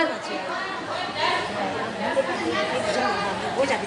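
Several people talking at once, overlapping chatter of a seated gathering in a large room, with a short spoken phrase right at the start.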